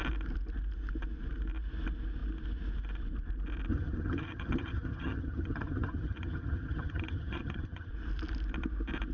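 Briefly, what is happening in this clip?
Strong wind buffeting the microphone over a steady rush of water past the hull of a Melges 24 sailboat sailing fast through rough, windy water.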